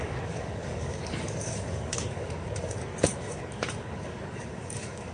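A kodal (hoe-like spade) digging taro corms out of the soil: a few scrapes and sharp knocks, the loudest a little past halfway, with a second knock just after it. A steady low rumble runs underneath.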